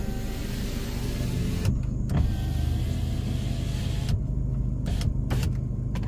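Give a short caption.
Car engine running while the car creeps a short way.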